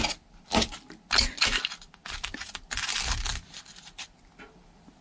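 Knife cutting through the crispy toasted crust of a meatball sub roll, with a few sharp crunchy crackles in the first two seconds and a longer rasping stretch about three seconds in.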